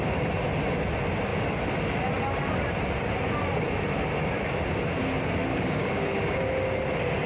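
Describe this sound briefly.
Electric commuter train running steadily from inside the driver's cab, an even rumble of wheels and running gear on the track as it comes alongside a station platform.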